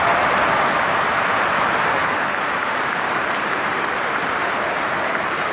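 Large stadium crowd applauding steadily.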